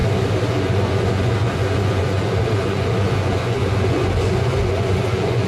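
Electric motor of a remote-controlled shell prop running with a steady low hum as it swings the upper half of the shell shut.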